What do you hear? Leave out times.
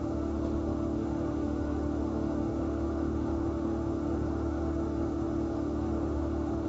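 Steady low hum of room tone.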